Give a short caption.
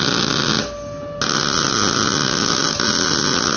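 MIG welding arc from an Arccaptain MIG 200 laying a straight stringer bead on thin 1/16-inch mild steel square tubing: a steady crackling sizzle.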